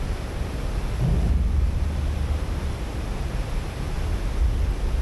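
Water rushing and churning out of a spillway gate, a steady loud noise; it deepens and grows a little louder about a second in.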